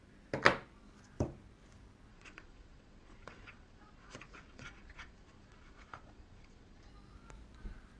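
Hands handling an iPhone 5S's cardboard box and plastic packaging pieces. A sharp click or knock about half a second in is the loudest sound, with a second one shortly after. Then comes a string of light clicks and taps, and two dull thumps near the end.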